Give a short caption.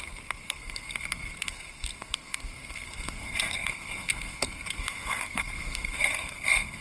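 Kayak out on the water.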